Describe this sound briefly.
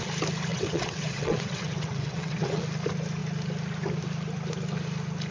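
Water lapping and splashing against a small boat's hull, with a steady low wind rumble on the microphone.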